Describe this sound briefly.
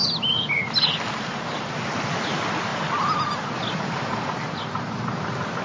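Steady rushing noise, like surf or wheels on pavement.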